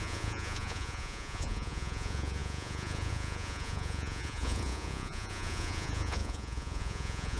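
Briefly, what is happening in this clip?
BMW E46 330xi's front driveshaft and U-joint spinning with the engine running in gear on jack stands, heard from under the car: a steady loud drivetrain rumble.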